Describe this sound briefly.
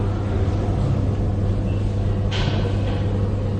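Room tone of a large, reverberant nursing-home day room.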